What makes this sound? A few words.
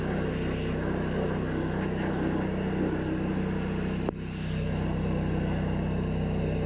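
engine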